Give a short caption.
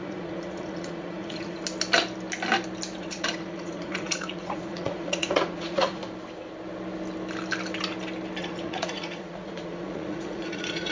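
Dishes and cookware clinking and clattering.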